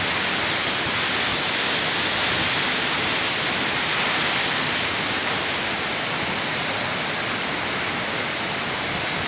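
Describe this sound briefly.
Tall mountain waterfall plunging down a rock cliff: a steady, even rush of falling water.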